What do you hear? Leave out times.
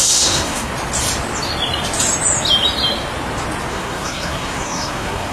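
European goldfinch calling.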